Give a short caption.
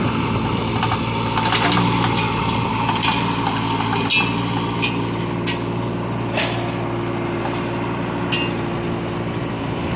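Kubota K008 micro excavator's three-cylinder diesel engine running steadily while its hydraulics work the boom and bucket.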